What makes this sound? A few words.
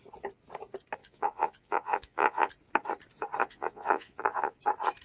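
grinding stone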